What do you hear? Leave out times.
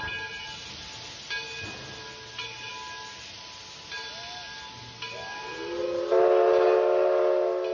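Steam locomotive hissing steam.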